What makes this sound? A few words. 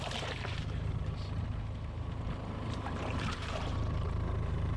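fish splashing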